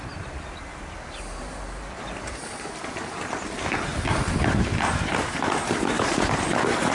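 Footsteps of several people running in trainers on asphalt: quick, irregular footfalls that set in about three and a half seconds in, over a steady outdoor hiss.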